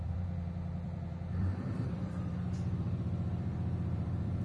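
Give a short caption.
Diesel engine of a 3000 class diesel-electric railcar, heard from inside the car.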